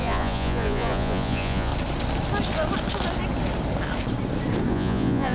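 Indistinct voices outdoors over a steady low rumble, with a few short clicks around the middle.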